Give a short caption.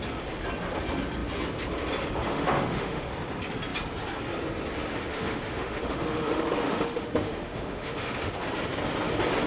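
Freight train of tank cars and autorack cars rolling past close by: a steady rumble with steel wheels clicking over the rail joints.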